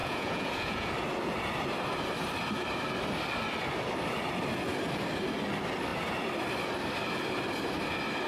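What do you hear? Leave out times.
A freight train rolling past at close range.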